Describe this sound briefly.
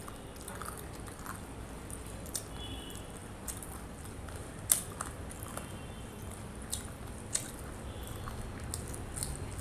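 Close-up eating sounds: chewing, sharp wet lip smacks and clicks as meat is gnawed off a chicken leg bone and curry-coated fingers are licked.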